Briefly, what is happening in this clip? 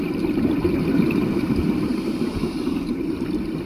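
Muffled underwater noise from a diving camera: a steady wash of water sound with no voices.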